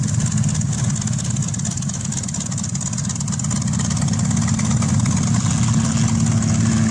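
North American T-28 Trojan's radial engine and propeller running steadily at low power while the aircraft taxis, a deep, even, pulsing drone.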